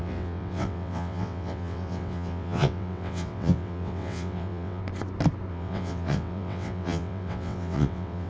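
A stack of football trading cards being flipped through by hand, with irregular soft clicks and snaps of card edges as cards slide over one another. A steady low hum runs underneath.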